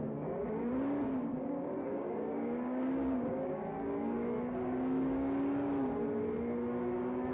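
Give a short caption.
A GT3 race car's engine, heard from inside the cabin.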